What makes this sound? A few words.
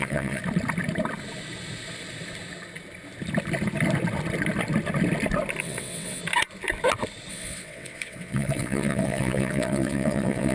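scuba bubbles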